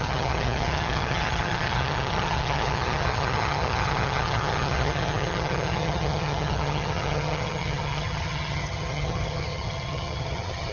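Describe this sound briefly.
MAN TGX 26.460's 12.4-litre straight-six diesel idling steadily.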